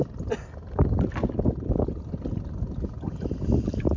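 Seawater sloshing and gurgling unevenly in a boat's wooden fish well holding live groupers.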